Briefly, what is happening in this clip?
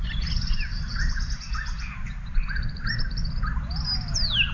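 A meadowlark singing: a run of short chirps and buzzy trills.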